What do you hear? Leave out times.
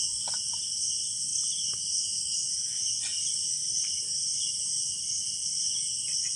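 Night insects, crickets among them, chirring in a steady high-pitched chorus, with a few faint ticks.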